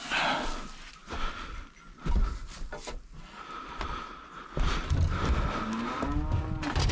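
Footsteps over snow and a wooden barn door creaking with a short rising squeal, then a loud thump near the end as the door is handled.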